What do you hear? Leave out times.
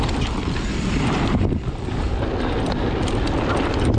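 Wind buffeting an action camera's microphone during a fast mountain-bike descent, with the bike rattling and knocking over a rough, rocky trail.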